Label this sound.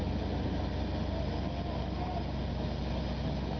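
rumble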